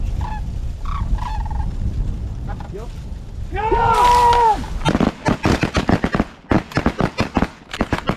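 Wind on the microphone with calls, then a loud call about halfway in, followed by a rapid volley of shotgun blasts from several hunters, more than a dozen shots over about four seconds.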